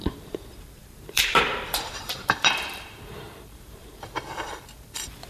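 Small metal objects handled on a hard tile surface: a steel paper clip worked with pliers and set down with an AA battery, giving a few sharp clicks and light clinks, the loudest about a second in and just under two and a half seconds in, with softer ticks later.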